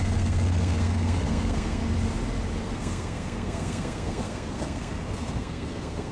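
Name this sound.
freight train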